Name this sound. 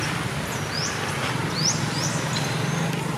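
bird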